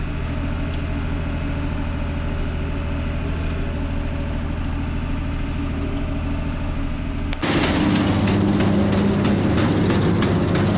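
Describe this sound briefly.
Farm tractor engine running steadily, heard from the driver's seat.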